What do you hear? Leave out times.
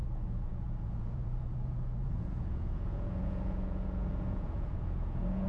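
Chevrolet C10 pickup's engine, freshly converted from carburettor to EFI, running on the road, heard from inside the cab.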